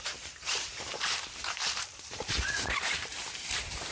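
Footsteps crunching on dry leaf litter along a forest trail, a steady walking rhythm. About three seconds in there is a brief high chirp.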